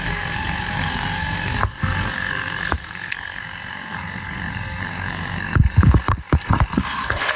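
Kenmore dishwasher running, its pump motor giving a steady hum and whine with water rushing, heard from underneath the machine. Near the end there is a quick series of loud knocks and bumps, then the sound cuts off suddenly.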